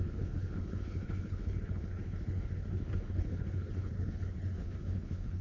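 Loud, steady low machine drone from running aircraft ground machinery at the rear stairs of an Airbus A320, with a faint thin whine above it.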